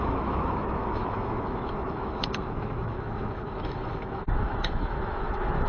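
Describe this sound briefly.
Wind rushing over a handlebar-mounted camera's microphone on a moving bicycle, with road and tyre rumble underneath.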